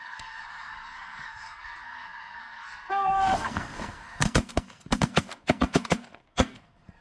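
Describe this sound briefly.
A large flock of snow geese calling overhead, a dense, steady chorus of honking.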